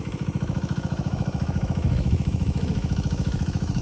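Diesel engine of a field irrigation pump running steadily, a fast, even low thumping.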